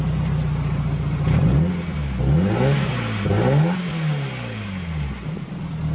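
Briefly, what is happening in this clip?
Subaru Impreza WRX STI (GDB) turbocharged flat-four firing up and idling through an APEXi aftermarket muffler.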